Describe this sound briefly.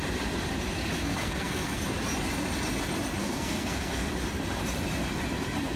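Empty steel coal hopper cars of a long freight train rolling past close by: a steady, loud rumble of wheels on rail.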